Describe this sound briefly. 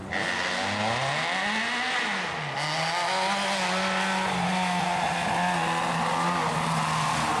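Rally car engines driven hard, the Peugeot 205 revving high with its pitch climbing and dropping through the gear changes.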